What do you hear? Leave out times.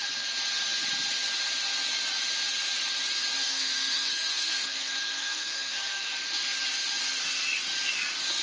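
A disc sander runs while a small wooden part is sanded against the disc.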